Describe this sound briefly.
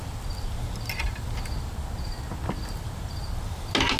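Handling noise from wrapping copper wire around a bonsai trunk: clusters of rustling and sharp metallic clicks.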